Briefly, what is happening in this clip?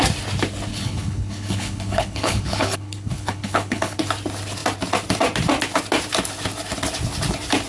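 Bait ingredients being mixed and handled by hand in a bowl: irregular clicks, taps and rustles.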